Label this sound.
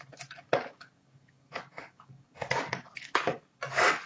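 card pack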